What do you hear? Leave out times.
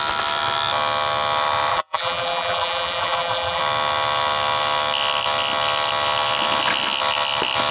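Testo printer printing out a combustion analysis report.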